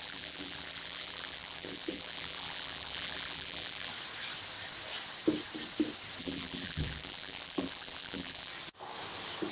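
Minced beef frying in a non-stick pan, with a steady high sizzle as it browns. A spatula stirs and scrapes through the meat a few times, mostly in the second half. The sound cuts out briefly near the end.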